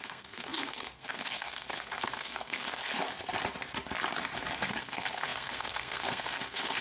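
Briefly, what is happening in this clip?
Paper packaging rustling almost continuously as a yellow padded mailer and crumpled kraft packing paper are handled and pulled out of a cardboard box.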